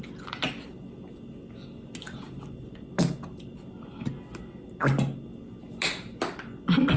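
Plastic squeeze bottle of white dressing being handled and squeezed, giving several short, sharp clicks and sputters spread out with pauses between them, the busiest cluster near the end.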